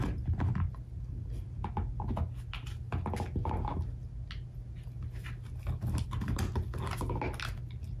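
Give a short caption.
German shorthaired pointer gnawing and chewing an air-dried whole pig foot: irregular crunches and wet chewing clicks as her teeth work at the hard hoof and skin.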